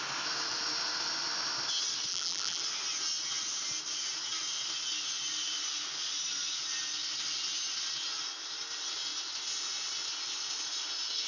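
Table saw ripping a veneered wood board, the blade running steadily under load; the sound eases near the end and then cuts off abruptly.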